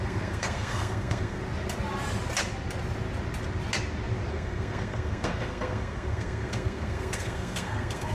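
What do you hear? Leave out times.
Steady low rumble of a busy kitchen with a gas burner on high flame, broken by scattered sharp clacks as lobster shells knock against a stainless steel pan and the stockpot while the lobsters are dropped into boiling water.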